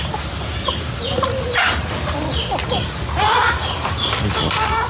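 A flock of free-range layer hens clucking and calling, with short high chirps scattered through and one louder, harsher call about one and a half seconds in.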